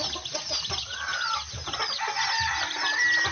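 Chickens clucking, with a dense chatter of many short, high, falling chirps from small birds running underneath.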